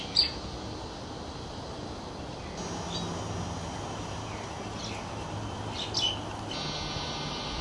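Small birds chirping over a steady outdoor background hum: a few sharp chirps right at the start, fainter ones in the middle and a couple more about six seconds in.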